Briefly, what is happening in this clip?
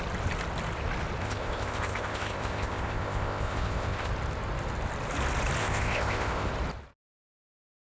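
River water rushing steadily over stones, with a deep rumble underneath.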